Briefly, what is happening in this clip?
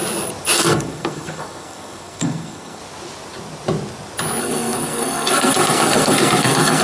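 Milwaukee FUEL brushless cordless driver driving the screws of a turn-signal lens and bezel.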